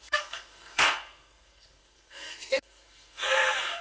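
A single sharp smack about a second in, the loudest sound here, then laughter breaking out near the end.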